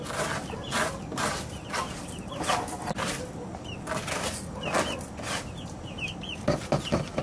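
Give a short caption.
Raw rice grains swept by hand off a woven bamboo tray into an aluminium pot: repeated rustling and scraping of grains sliding.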